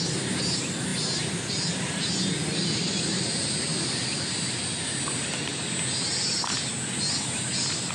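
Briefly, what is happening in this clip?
Outdoor ambience dominated by a steady high-pitched insect drone.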